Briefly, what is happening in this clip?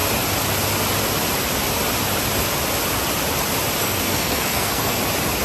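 Waterfall rushing over rocks.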